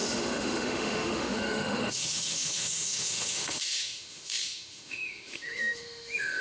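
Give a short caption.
Rainforest-floor sound.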